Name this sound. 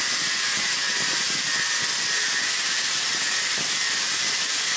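angle grinder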